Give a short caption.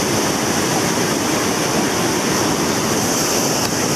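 River rapids rushing steadily past an inflatable raft: a constant, even wash of white water.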